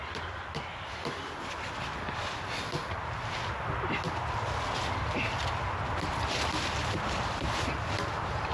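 Single nylon hammock and its suspension taking a heavy man's weight as he sits in and lies back: about ten sharp clicks and creaks, the loudest coming in the second half as he lifts his legs in, over a soft rustle of fabric.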